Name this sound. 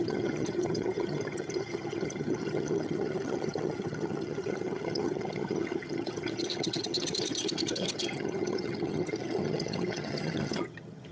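water pipe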